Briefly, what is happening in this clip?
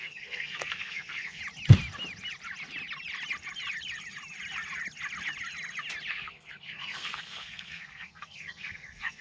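A flock of four-week-old meat chickens peeping and chattering constantly.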